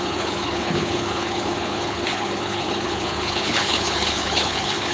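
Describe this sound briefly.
Steady electrical hum and cooling-fan drone of an induction cooktop, with a few short knocks and scrapes of a wooden spatula against a steel pot as thick tomato masala is stirred.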